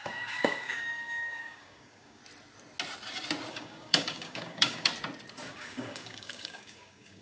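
A wire mesh skimmer knocking and scraping against a large aluminium stockpot while blanched chicken thighs are scooped out of the water, with splashing and dripping. A short high ring sounds near the start, and the sharpest knocks come in the middle.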